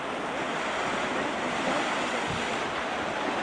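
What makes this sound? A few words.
ocean surf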